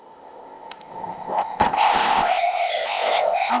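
Rally buggy's engine revving hard as it slides past close by on loose dirt. It grows louder until about two seconds in, then stays very loud with dirt and gravel spraying. The engine note dips and climbs again near the end.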